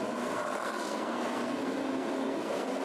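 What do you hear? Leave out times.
A pack of BriSCA F1 stock cars' V8 engines racing, many engines revving up and down over each other.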